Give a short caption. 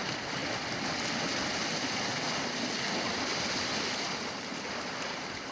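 Sea waves washing onto a rocky shore.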